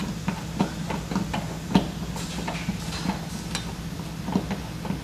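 Hand screwdriver turning a screw through a metal bracket into a plywood wall: irregular light clicks and ticks, a few a second, over a low steady hum.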